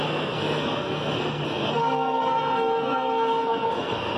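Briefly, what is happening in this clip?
Diesel passenger train with LHB coaches rumbling steadily across a steel truss bridge, led by a WDP-4 locomotive.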